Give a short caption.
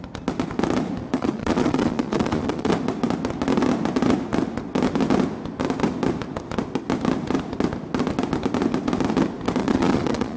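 Aerial fireworks shells bursting in the finale of a display.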